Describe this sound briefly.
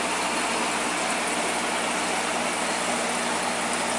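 Steady rush of aquarium filtration water and air, with a low, even pump hum beneath it.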